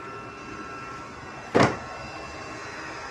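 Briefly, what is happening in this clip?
Robot vacuum cleaner running.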